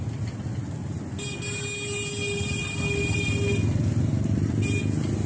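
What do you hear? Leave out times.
Steady street traffic rumble with vehicle horns.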